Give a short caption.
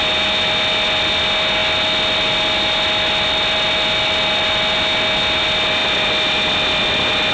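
Electric motor and main rotor of a Blade 400 RC helicopter, heard through its own onboard camera: a steady high whine of several tones over a loud rushing noise, running at constant speed throughout.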